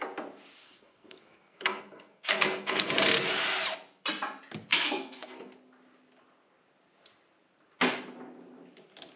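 A hand-held power tool, a drill by the sound, runs in two short bursts, with sharp knocks and clatter of tools and parts around them and one hard knock near the end.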